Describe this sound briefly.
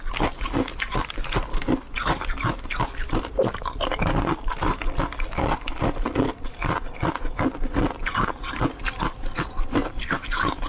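Ice being bitten and chewed up close.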